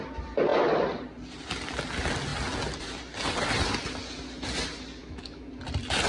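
Plastic film and cardboard packaging on a new portable washer rustling and crinkling in several irregular bursts, the loudest a sharp burst just under a second in.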